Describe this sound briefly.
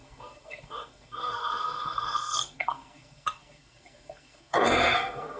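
Slurping hot bean sprout soup from a small stainless steel cup.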